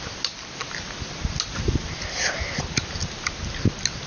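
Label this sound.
person eating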